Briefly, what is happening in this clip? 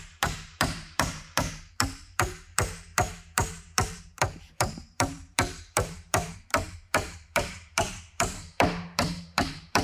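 Hammer driving nails into a wooden wall frame.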